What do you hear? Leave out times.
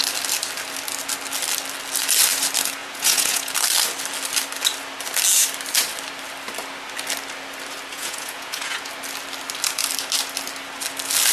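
Thin clear plastic bag crinkling and rustling in irregular bursts as it is pulled off a PVC figure.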